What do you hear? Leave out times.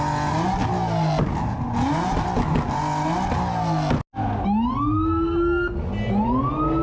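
A car engine revving up and down over and over under a loud hiss of spinning, squealing tires: a burnout.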